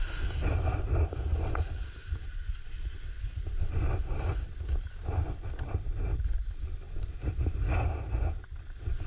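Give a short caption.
Skis running and scraping over snow during a descent, with frequent sharp clicks and scrapes, under a heavy low rumble of wind on the GoPro's microphone.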